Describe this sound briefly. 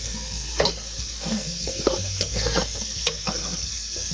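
A metal spoon scraping and clicking against a large iron karahi while hot, oily spiced beef is scooped out of it. A steady sizzle comes from the hot pan.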